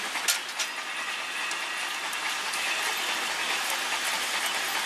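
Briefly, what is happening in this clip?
Coal forge fire burning under an air blast: a steady rushing hiss with constant small crackles as the coal catches and flames flare.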